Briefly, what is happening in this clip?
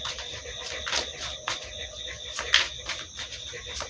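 A deck of oracle cards being shuffled by hand: irregular quick clicks and flicks of cards against each other. A faint steady high tone runs underneath.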